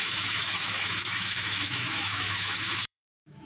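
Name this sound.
frying pan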